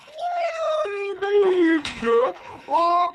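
A young child's drawn-out vocal sounds, not words: a long high held "aaah", then a lower one sliding slowly down, then a couple of short rising calls.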